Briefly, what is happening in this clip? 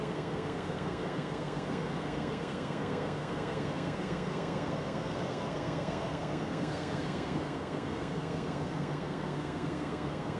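Steady low hum and rumble of background machinery that does not change, with no meowing or other sound event standing out.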